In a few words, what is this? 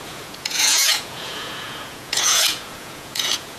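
file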